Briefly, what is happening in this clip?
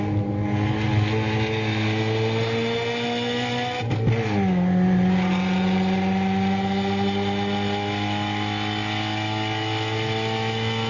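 Car engine heard from inside the cabin, accelerating hard.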